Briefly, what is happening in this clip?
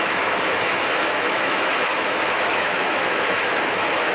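V-KOF wire stripping machine, its 3 kW electric motor driving the cutting blade and rollers, running steadily with a loud, even mechanical noise while thin scrap wire is fed through it.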